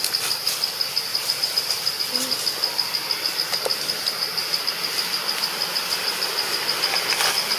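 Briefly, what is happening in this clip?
Insect chorus: a steady, fast-pulsing high buzz.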